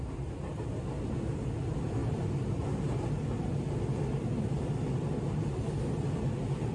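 Running noise of a 205 series electric train heard inside the passenger car: a steady rumble of wheels and running gear on the rails, growing louder a second or two in and then holding.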